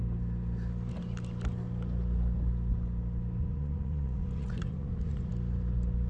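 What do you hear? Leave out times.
Sportfishing boat's engine running steadily, a continuous low hum with a faint higher whine.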